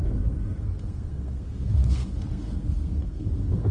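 Cabin rumble of a Lorinser-tuned Mercedes-Benz S600 driving on a snow-covered road: a steady low drone of engine and tyre noise under a faint hiss.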